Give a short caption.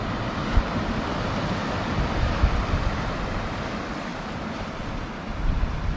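Ocean surf washing over a rocky shore, a steady rush that swells and eases, with gusts of wind buffeting the microphone.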